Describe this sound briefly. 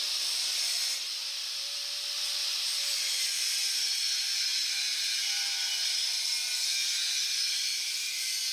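Angle grinder with a thin cut-off wheel cutting through the steel rail of a Chevrolet S10 frame: a steady high grinding hiss over the motor's whine.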